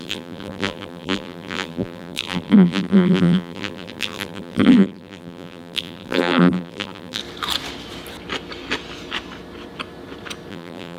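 Close-miked crunchy chewing of raw cucumber slices, with many sharp crisp crackles, broken by a few short hums from the eater, the loudest about three and six seconds in.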